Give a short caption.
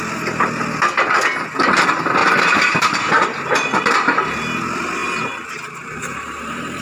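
A diesel machine engine runs while steel excavator track links clank.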